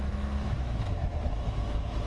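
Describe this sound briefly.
BMW R1200 GSA boxer-twin motorcycle engine running under way, its pitch rising and falling with throttle and gear changes, over steady wind and road noise.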